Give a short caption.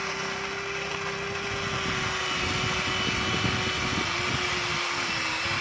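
Electric motors of a Huina RC toy excavator whining steadily.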